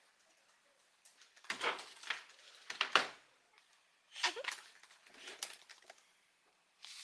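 Intermittent clusters of light clicking and rustling, about five short bursts with quiet gaps between them: typing on a laptop keyboard and hands handling a paper picture book.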